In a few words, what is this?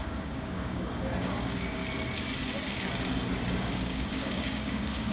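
water tap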